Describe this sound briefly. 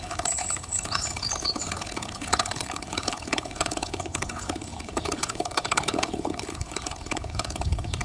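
Hand-cranked metal meat grinder being turned, a fast run of small clicks and squelches as meat is forced through the plate.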